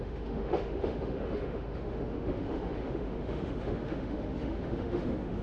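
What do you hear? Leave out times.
Ex-London Underground 1938 stock Class 483 electric train running into a station platform, a steady rumble of wheels on rails.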